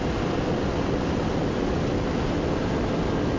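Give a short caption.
Loud, steady rush of wind over the microphone on a Bajaj Dominar 400 held at full throttle at about 155 km/h, with its single-cylinder engine droning steadily underneath.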